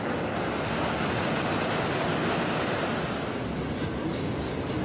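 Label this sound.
ocean surf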